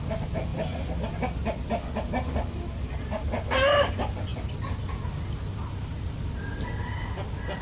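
Chickens clucking, with one loud, short squawk about four seconds in, over the steady rush of water filling the drum of a Panasonic top-load automatic washing machine.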